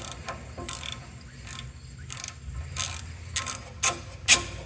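Socket ratchet clicking in short bursts, roughly one every half second, as it is swung back and forth to spin the nut off the end of a diesel injection pump shaft; the last few bursts are the loudest.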